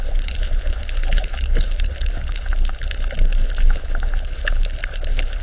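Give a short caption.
Underwater ambience picked up by a camera below the surface: a steady low rumble of water with constant fine crackling and clicking.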